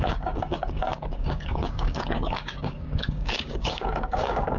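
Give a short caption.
Close-miked crunching and chewing of raw red chili peppers, dense rapid crunches throughout.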